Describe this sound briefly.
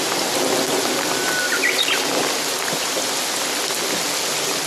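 Steady rain falling on the surface of a reservoir, an even hiss of drops on the water.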